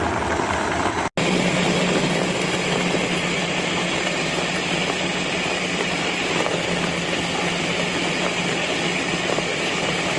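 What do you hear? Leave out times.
Ninja countertop blender running, blending coconut chunks with water into coconut milk. A few clicks and knocks of handling come first.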